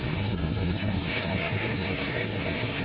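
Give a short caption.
Passenger coaches of a diesel-hauled train running at speed, with a continuous rumble of wheels on rails and wind rushing past the open window.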